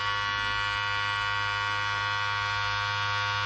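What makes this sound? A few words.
beard trimmer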